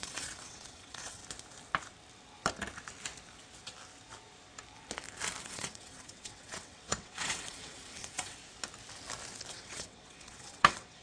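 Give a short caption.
Glossy slime being mixed by hand with plastic beads and small eraser charms in a glass dish: sticky crackles and squelches with scattered clicks of beads against the glass.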